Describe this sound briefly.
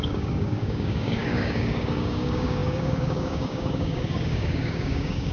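Motorcycle engines running close by, as motor scooters idle and ride past on the road; the pitch of the nearest engine slowly rises and falls.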